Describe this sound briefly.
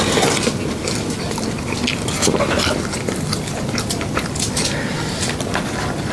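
Close-up eating sounds from two people biting and chewing fried fast food such as fries and crispy fried snacks. Sharp crunches and clicks come irregularly throughout the chewing.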